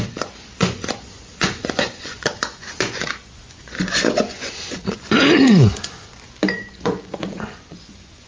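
Table salt poured from a canister ticking into a small glass bowl, then a cardboard baking soda box handled and tipped over another bowl, with scattered clicks and taps. About five and a half seconds in comes the loudest sound, a brief low tone sliding down in pitch.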